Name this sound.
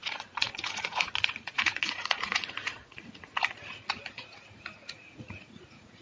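plastic wrapper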